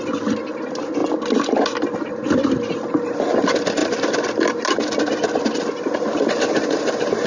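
Wet cotton T-shirt being squeezed and scrubbed by rubber-gloved hands in soapy water in a sink, with irregular squelches, splashes and clicks. A steady hiss joins in about three and a half seconds in.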